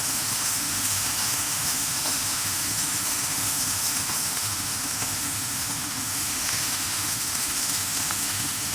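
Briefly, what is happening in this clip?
Kailan (Chinese broccoli) and garlic sizzling steadily in oil in a frying pan over high heat.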